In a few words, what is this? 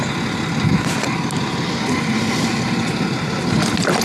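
truck engine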